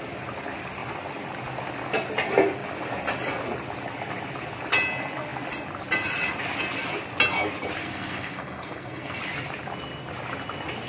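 A metal spatula clinking and scraping in an aluminium kadai of simmering fish curry, with several short ringing clinks about every second or two, over a steady hiss.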